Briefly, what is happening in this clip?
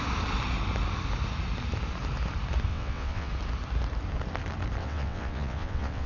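Wind buffeting the microphone with a steady low rumble, over light rain.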